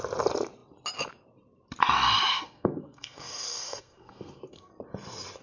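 Several noisy slurping sips of soup from a spoon, close to a clip-on microphone, the loudest about one and a half seconds in, with quieter mouth sounds between.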